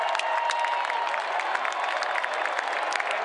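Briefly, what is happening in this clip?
Applause from many people: dense, quick hand claps over a crowd, with voices mixed in.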